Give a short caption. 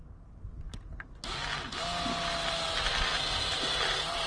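DeWalt 20V brushless cordless drill boring holes into the plastic dash tray of a pickup.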